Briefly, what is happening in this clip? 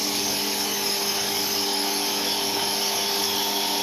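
Small CNC wood lathe running, its spindle motor giving a steady whine while the cutter turns a wooden workpiece.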